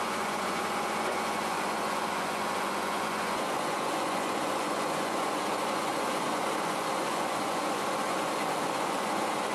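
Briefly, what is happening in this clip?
00 Frick circular sawmill running: its power unit and the big spinning saw blade give a steady mechanical din.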